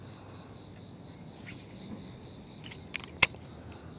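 Steady high-pitched drone of insects in the background, with a few sharp clicks about three seconds in, the last one the loudest.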